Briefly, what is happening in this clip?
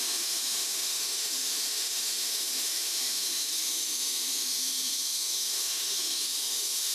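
Dr Bender high-frequency electric diamond-blade saw cutting into heavily reinforced concrete: a steady, loud, high-pitched grinding that runs without a break. Sparks show the blade cutting through the steel reinforcement.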